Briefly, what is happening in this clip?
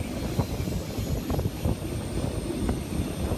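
Steam-hauled museum train running, heard from an open carriage window: steady rumble of wheels on rails with wind buffeting the microphone.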